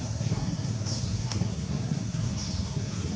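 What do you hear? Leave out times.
Steady low rumble.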